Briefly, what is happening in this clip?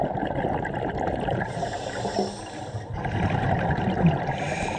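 Scuba diver breathing through a regulator underwater.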